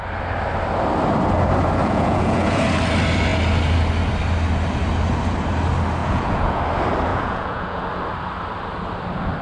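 Road traffic on a wide multi-lane street: a vehicle goes by close, loudest about two and a half seconds in, and then the traffic noise eases off.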